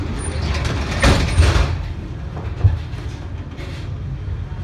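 Tram running on street track, heard from inside its rear car, with a steady low rumble. About a second in there is a short burst of hissing, and a single knock comes about a second and a half later.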